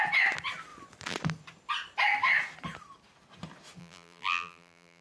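Staffordshire terrier puppies yapping at play in short, high-pitched barks. There is a quick cluster at the start, another about two seconds in, and one more yip near the end, with a single sharp knock about a second in.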